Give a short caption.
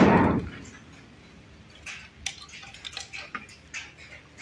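Hand tools and metal parts clinking and tapping as a headlight is bolted onto a bicycle's front mudguard mount: scattered clicks and clinks.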